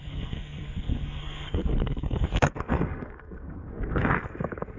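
Wind on the microphone and rushing water while a wakeboarder is towed through a jet ski's wake. About two and a half seconds in there is a sharp splash as the rider falls and goes under. After that the sound turns muffled, with underwater bubbling and scattered clicks.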